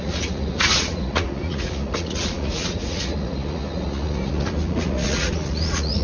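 Small cage birds chirping softly, with a quick run of short, high, falling chirps near the end, over a low steady hum and a few brief rustling noises.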